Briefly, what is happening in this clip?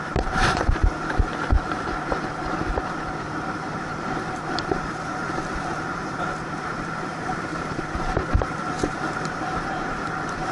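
Steady drone of the towing motorboat's engine.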